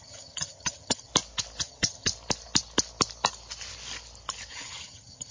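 Wooden pestle pounding salt and chopped green leaves in a wooden mortar: a run of sharp knocks, about four a second, for some three seconds, then a few slower strokes.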